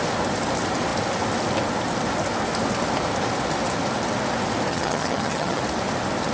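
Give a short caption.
Steady rainfall.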